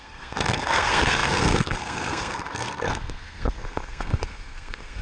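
Water splashing and sloshing right against an action camera held at the water surface, loud for a couple of seconds, then a few knocks of the camera being handled as it comes out of the water.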